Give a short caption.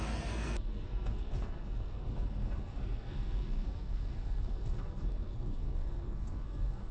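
Dodge Grand Caravan van driving, a steady low rumble of engine and road noise.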